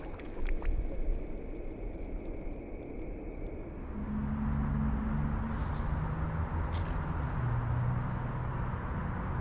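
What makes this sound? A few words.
insects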